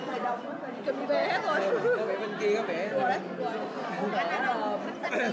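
Several people talking over one another: chatter.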